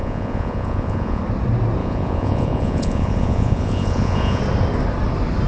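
Steady low rumble of highway traffic going past.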